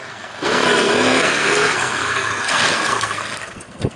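A vintage van driving across wet gravel: engine running under throttle with tyre noise and spray. It comes up sharply about half a second in and fades away near the end.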